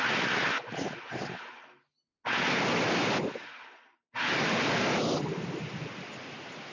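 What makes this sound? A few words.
food processor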